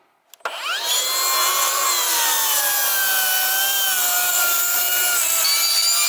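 Milwaukee M18 Fuel cordless track saw spinning up about half a second in and cutting along a wooden board for about six seconds, pushed fairly hard, its motor whine sagging slightly in pitch under load before cutting off at the end.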